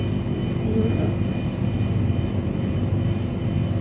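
A steady low mechanical hum with faint high whining tones, from a running appliance motor in the room.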